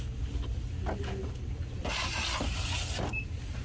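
Steady low hum of a shop's background, with a few light knocks and a brief rustle about two seconds in, from a handheld phone being moved along the shelves.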